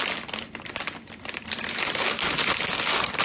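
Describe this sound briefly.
Takeaway food packaging crinkling and rustling as it is unwrapped and handled, in irregular bursts with a few sharper crackles.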